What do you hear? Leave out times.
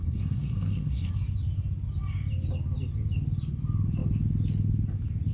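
Small birds chirping, many short high calls scattered throughout, over a steady low rumble.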